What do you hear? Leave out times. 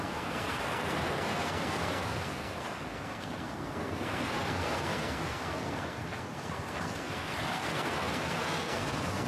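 Ocean surf.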